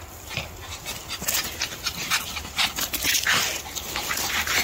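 A small dog panting faintly in quick, uneven clusters of breaths.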